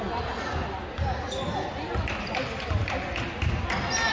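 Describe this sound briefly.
Indoor basketball game: the ball being dribbled and bounced on the hardwood court, with sneakers squeaking as players run and cut, over chatter from spectators.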